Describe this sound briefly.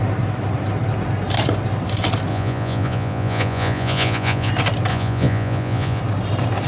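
Cardboard packaging being handled and pulled apart, giving scattered sharp clicks and crackles of paperboard over a steady low hum.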